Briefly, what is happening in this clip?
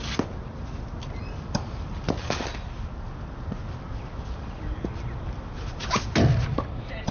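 Sharp knocks of cricket balls striking bats and bouncing on the artificial net pitch, scattered irregularly.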